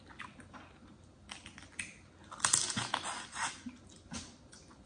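Close-miked eating sounds: chewing, and the crackle of boiled crawfish shells being twisted and peeled apart by hand. Scattered clicks, with a denser burst of crackling just past the middle.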